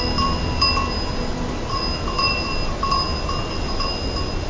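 Bells on grazing goats clinking irregularly, a few light strikes a second, each ringing briefly.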